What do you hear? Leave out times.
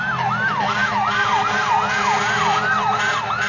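Several fire engine and ambulance sirens sounding at once as the trucks pass in procession.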